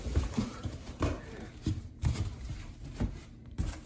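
A large corrugated cardboard shipping box being handled, with crumpled kraft packing paper inside: a string of irregular knocks and thumps with rustling between them.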